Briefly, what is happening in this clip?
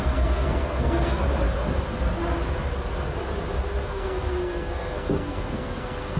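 Berlin U-Bahn G1/1E small-profile train running on an elevated steel viaduct, heard from on board: a steady rumble of wheels on rail with a steady whine.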